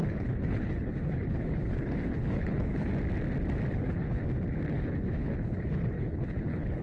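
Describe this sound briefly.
Heavy wind buffeting on a head-mounted camera's microphone as a horse canters, a loud steady rumble, with the hoofbeats of the unshod horse on grass underneath.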